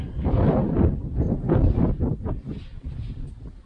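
Wind buffeting the microphone outdoors: an uneven, gusting low rumble that rises and falls in waves, dropping off near the end.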